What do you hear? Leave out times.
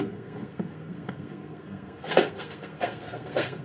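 Small steel hand tools clinking and tapping on a jeweller's bench during stone setting.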